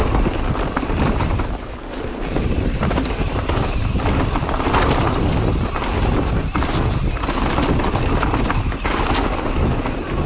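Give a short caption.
Mountain bike ridden fast down a dirt flow trail: tyres running over the ground and the bike rattling and knocking over bumps, with wind buffeting the microphone.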